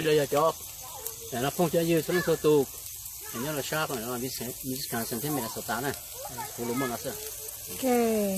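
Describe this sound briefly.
A man talking, over a faint steady hiss in the background.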